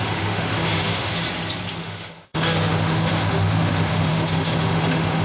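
Halved potatoes frying in hot oil in an aluminium kadai, a steady sizzle with small crackles over a low hum. The sound breaks off abruptly about two and a half seconds in and comes straight back.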